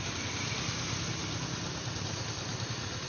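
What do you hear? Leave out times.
A vehicle engine running steadily at idle under a constant wash of noise, with no distinct events.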